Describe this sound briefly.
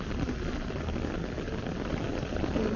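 Heavy rain falling steadily, pattering on an umbrella overhead and splashing on wet pavement, with a low rumble underneath.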